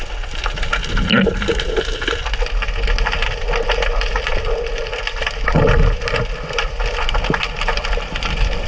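Underwater sound picked up by a submerged camera: a steady crackle of fine clicks, with louder knocks about one and a half seconds in, about five and a half seconds in and near the end.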